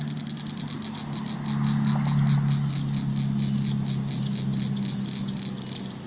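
Evening chorus of high-pitched pulsing animal calls, about four pulses a second, over a steady low hum that swells about one and a half seconds in and then slowly fades.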